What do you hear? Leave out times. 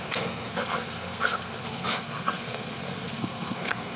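Two dogs playing rough together, panting and making short huffing dog noises in quick bursts.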